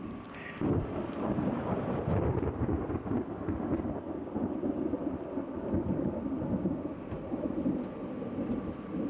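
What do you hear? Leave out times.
Thunder from a supercell thunderstorm.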